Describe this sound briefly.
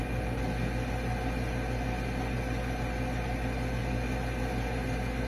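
A steady mechanical hum with several constant tones over an even background noise, unchanging throughout.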